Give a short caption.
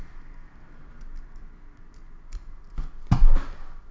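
Scattered clicks of a computer mouse and keyboard.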